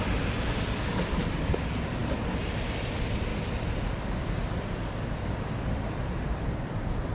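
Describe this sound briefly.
Street ambience.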